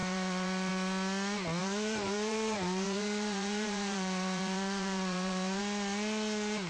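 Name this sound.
chainsaw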